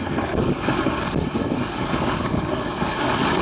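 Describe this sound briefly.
Steady rushing noise of a dog sled moving along the trail, with wind on the microphone.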